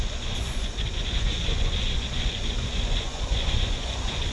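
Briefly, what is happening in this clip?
Steady running noise of a moving passenger train, a low rumble from the wheels on the track, heard from an open window with wind rushing over the microphone.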